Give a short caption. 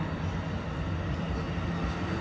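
Amtrak stainless-steel passenger cars rolling past close by.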